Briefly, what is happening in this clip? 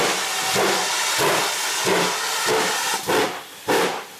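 GWR 'Manor' class two-cylinder 4-6-0 steam locomotive 7812 'Erlestoke Manor' starting away with a train, its chuffing exhaust beats quickening steadily as it accelerates.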